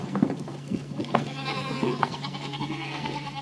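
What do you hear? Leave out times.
Goats bleating.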